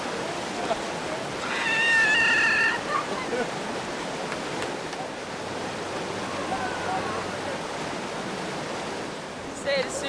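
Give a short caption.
Whitewater rapids rushing steadily around a canoe.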